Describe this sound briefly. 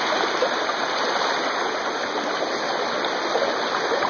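A creek running: a steady, even rush of flowing water.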